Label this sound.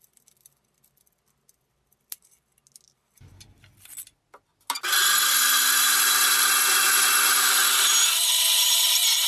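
band saw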